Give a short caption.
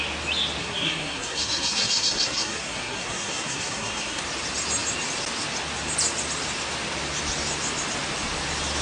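Small birds chirping in short clusters of calls over a steady outdoor hiss and low rumble.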